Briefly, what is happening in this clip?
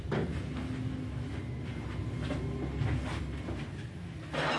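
Handling noise from someone moving about close to the recording device: scattered knocks and clatter over a low rumble.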